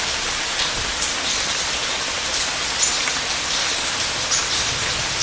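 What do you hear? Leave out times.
Steady rain falling, with scattered individual drops ticking.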